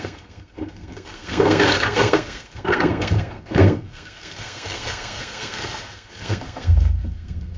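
Handling noises from unpacking a 1/10 RC car: irregular rustling of packaging with a few sharp knocks and bumps, the loudest knock about halfway through.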